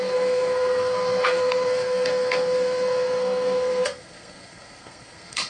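Desktop printer running with a steady hum and several sharp clicks, then stopping abruptly about four seconds in; one sharp click follows near the end.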